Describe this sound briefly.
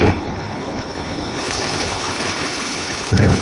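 Steady watery hiss of soup cooking in a pot.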